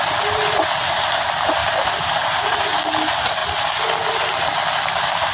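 Hot oil sizzling steadily in a kadai as lumps of dough deep-fry.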